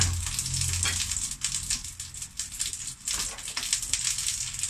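Duck breast frying skin-side down in a frying pan, sizzling with a steady crackle. A low hum fades out about a second in.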